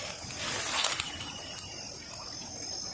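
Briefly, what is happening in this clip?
Steady high-pitched drone of insects.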